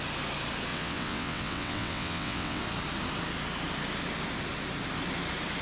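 Pressure washer running, its high-pressure water spray giving a loud, steady hiss over the even sound of the machine's engine.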